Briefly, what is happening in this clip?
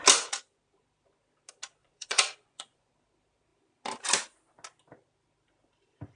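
Garrard RC65A record changer's mechanism clicking and clunking through its change cycle between 78 RPM records, as the tone arm lifts and swings aside.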